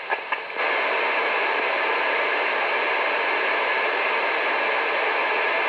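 Two-way radio receiver hiss on an open channel: about a second of choppy, broken-up signal bursts, then a steady, even static hiss as the signal drops off and nobody transmits.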